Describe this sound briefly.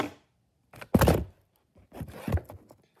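Irregular scrapes, rustles and knocks from hands handling things right at the microphone.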